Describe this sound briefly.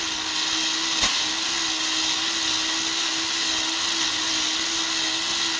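Small electric motor of a model drawbridge running steadily as it lowers the deck, an even whirring whine.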